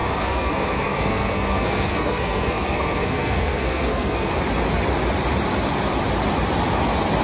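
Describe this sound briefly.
Forest stream flowing, a steady rush of water with no breaks.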